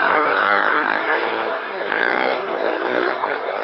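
Sport quad (ATV) engine revving up and down several times, its pitch falling and rising as it is ridden through stunts.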